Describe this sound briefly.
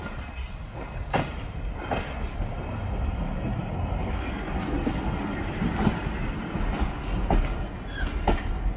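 Railway passenger coaches rolling past close by. There is a steady low rumble of wheels on the track, with irregular sharp clicks and knocks as the wheels cross rail joints.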